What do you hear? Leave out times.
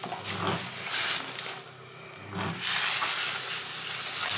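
Kitchen handling noises: clinks and knocks of steel pots and utensils and the rustle of a paper sugar bag.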